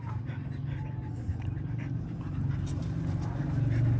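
Dogs panting close by, a quick steady breathing rhythm, with a few small clicks and squeaks from their mouths.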